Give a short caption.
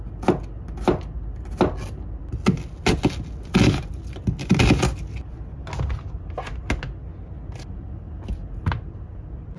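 Kitchen knife chopping mushrooms and onion on a plastic cutting board.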